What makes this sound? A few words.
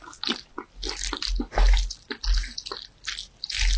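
food mixing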